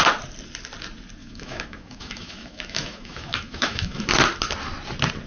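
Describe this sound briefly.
Cardboard package being torn open by hand.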